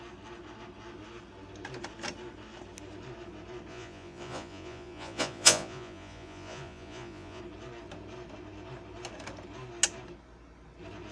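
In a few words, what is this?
printer cartridge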